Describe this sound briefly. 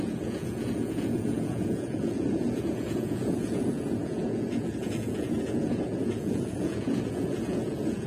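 Passenger train running steadily, a constant low rumble heard from inside the carriage by the window.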